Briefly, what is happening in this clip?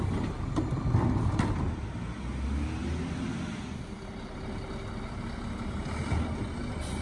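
Mack MRU garbage truck with a Heil Formula 5000 rear-load body at work: the engine runs and revs up and down several times as the cart tippers and packer cycle. Plastic trash carts knock against the tipper, with air brake hisses as the truck stops and moves on.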